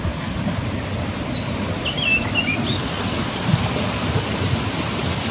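Outdoor ambience over a steady hiss: a small bird sings a short phrase of quick high chirps about one and a half seconds in, with a few soft low thumps scattered through.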